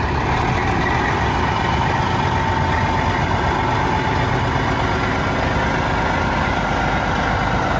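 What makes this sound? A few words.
truck engine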